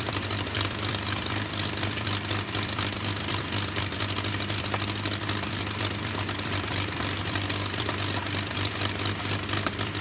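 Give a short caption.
Rolls-Royce Merlin liquid-cooled V12 aero engine running steadily on a ground-run stand, propeller turning, with a loud, even low drone that holds constant throughout.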